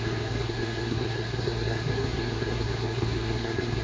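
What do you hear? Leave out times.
Federal Signal TwinSonic lightbar's type 1 rotator motor running steadily as the lamps turn: an even mechanical hum with a faint higher whine.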